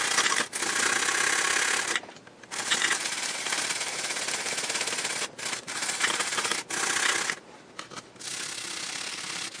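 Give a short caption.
Fine wire brush scrubbing rust and corrosion off the pads of a printed circuit board, in long scratchy runs broken by short pauses.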